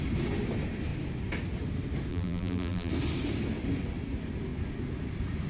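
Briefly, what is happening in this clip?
Freight train of covered hoppers and gondolas rolling past at close range: a steady low rumble of steel wheels on rail with clickety-clack over the joints.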